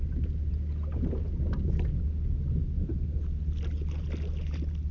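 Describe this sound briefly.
Steady low drone of the boat's idling outboard motor.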